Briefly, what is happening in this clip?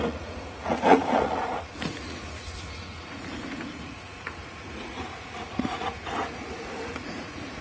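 Utility knife blade drawn along a rubbery Sikaflex-filled seam between mahogany planks, cutting the old seam filler out.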